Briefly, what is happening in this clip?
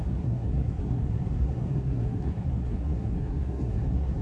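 Steady low rumble of a car driving along a motorway, engine and tyre noise heard from inside the cabin.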